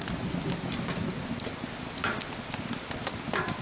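Wood fire crackling and popping in the open firebox of a small wood-burning stove, irregular sharp snaps over a low steady rumble.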